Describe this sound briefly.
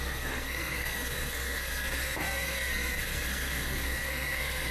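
Small FPV racing quadcopters buzzing with a high-pitched motor whine that wavers in pitch as the throttle changes, over a steady hiss.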